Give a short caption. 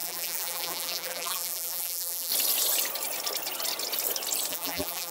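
Water trickling and pouring in a fish-pond drain pit, swelling in places as hands work in the water.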